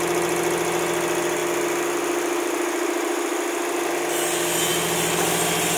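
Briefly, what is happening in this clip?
High-pressure piston air compressor running steadily, a constant mechanical hum.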